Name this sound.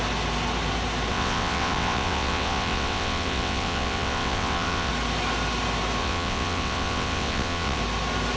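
truck engine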